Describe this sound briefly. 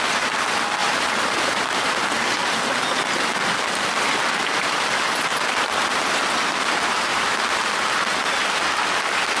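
Steady rain falling on standing floodwater and wet grass: an even hiss with scattered louder drops.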